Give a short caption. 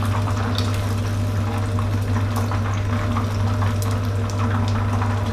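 Deep-frying oil bubbling and crackling in a pan beneath fried chicken wings draining in a wire skimmer, the heat just switched off.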